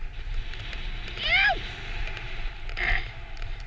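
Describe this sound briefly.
Skis hissing and scraping through soft, chopped-up snow, with wind buffeting a helmet-mounted microphone.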